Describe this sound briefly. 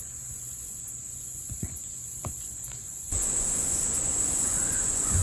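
Insects singing in one steady, high-pitched drone, with a few faint clicks.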